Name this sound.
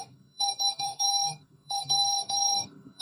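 speaker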